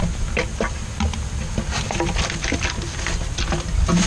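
Irregular light taps and knocks against a plastic bucket as a PVC pipe eel trap is tipped into it to empty out the eels.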